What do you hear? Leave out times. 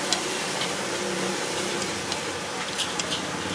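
Steady din of a street-food stall with about a dozen sharp clinks scattered through it, like metal utensils or crockery being handled.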